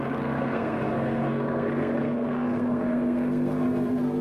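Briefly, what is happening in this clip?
Unblown (naturally aspirated) flatbottom inboard race boats running flat out, their engines making a loud, steady drone.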